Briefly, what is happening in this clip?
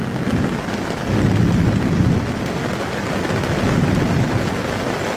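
Heavy rain falling with a steady hiss.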